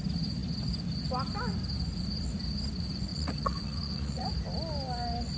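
Insects trilling steadily in a high, even pulse over a low steady rumble. A few brief soft gliding voiced sounds come around one and a half seconds in and again near the end, with a single click about three and a half seconds in.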